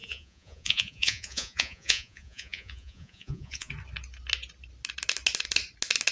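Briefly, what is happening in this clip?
Small hard plastic dollhouse furniture pieces clicking and clattering as they are handled and set down.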